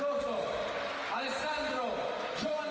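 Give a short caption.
A man's voice over the hall's loudspeakers, announcing in the ring, with some words drawn out long.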